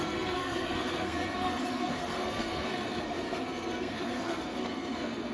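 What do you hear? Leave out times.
A field of IndyCars' twin-turbo V6 engines running at racing speed on an oval. It is a continuous, loud drone in which the pitch falls again and again as car after car passes by.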